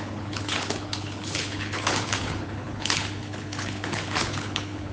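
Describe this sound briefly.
Vacuum-sealed plastic food bags crinkling and crackling in quick, irregular bursts as they are handled and packed into a wire basket, over a steady low hum.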